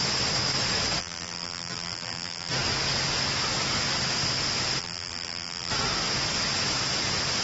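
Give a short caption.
Steady high-pitched insect chorus holding one pitch over a bed of hiss, with a faint low hum beneath.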